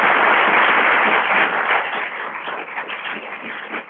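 Audience applauding, loudest over the first two seconds and then thinning out.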